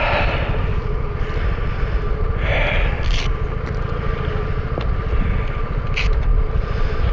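Vespa scooter engine running at a steady cruising pace with a steady hum, under heavy wind rumble on the rider's microphone. Two brief surges of hiss come near the start and about two and a half seconds in.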